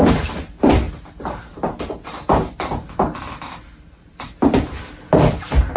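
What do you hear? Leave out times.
High-heeled shoes stepping on a wooden floor.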